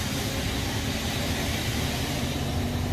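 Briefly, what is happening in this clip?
Scania 113H truck's inline-six diesel engine running steadily under way, heard from inside the cab with road noise.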